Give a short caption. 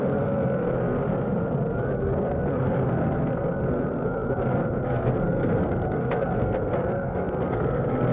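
Riding noise on a mountain bike rider's action camera.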